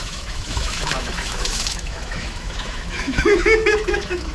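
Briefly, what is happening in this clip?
Water running and trickling into a small concrete pool as it fills from a pipe.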